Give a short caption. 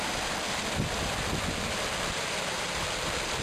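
A mountain river rushing steadily.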